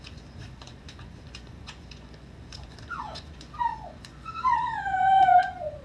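A dog whining in a run of falling whimpers in the second half, ending in one longer drawn-out whine. Under it, faint crinkling clicks of a coin in a small plastic bag being handled.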